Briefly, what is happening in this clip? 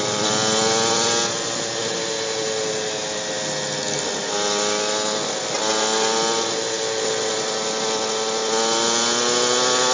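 Motorcycle engine running under the rider, its pitch climbing as it accelerates and dropping as it eases off, several times over, with a steady rush of wind.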